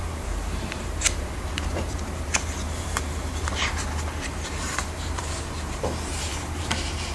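Glossy comic-book paper rustling and crinkling as the issue is handled and its cover is opened, with scattered small clicks of paper and fingers, over a steady low hum.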